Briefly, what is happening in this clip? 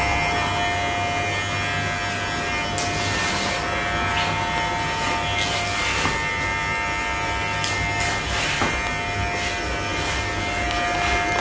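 VGR V682 cordless hair clipper running with a steady electric buzz, broken by a few brief clicks.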